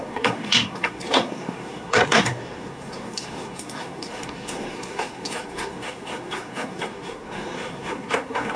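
Metal clicks and knocks as a hook spanner slackens an ER32 collet nut on a lathe collet holder, with the loudest knock about one and a half seconds in. The nut is then spun off its thread by hand, giving faint light ticks of metal on metal.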